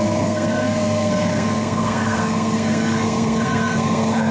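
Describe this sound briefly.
Large tracked excavator's diesel engine running steadily under load while it digs out tree root wads, with an alarm sounding a steady run of short, evenly spaced beeps.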